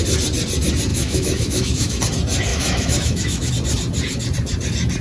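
Felt-tip marker scribbling rapidly back and forth on paper as a large area is coloured in: a continuous rubbing scratch made of many quick short strokes.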